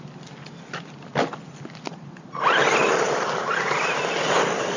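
A single sharp knock about one and a half seconds in, then from about two and a half seconds in the Bezgar 4x4 1/12-scale RC truck's electric motor whines as the truck accelerates away over asphalt. The whine rises and falls in pitch over a rush of tyre noise and grows a little quieter as the truck moves off.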